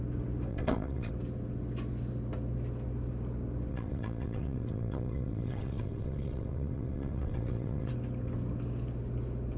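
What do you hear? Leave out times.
A fishing boat's engine running steadily with a low, even drone, and a few light clicks and knocks over it.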